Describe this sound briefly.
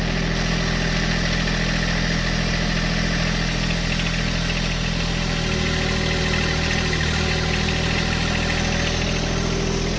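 John Deere 1025R sub-compact tractor's three-cylinder diesel engine idling steadily.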